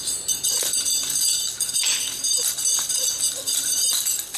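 Metal nunchaku swung and struck through a fast combat sequence: the chain and handles clink and clack in quick, irregular strokes.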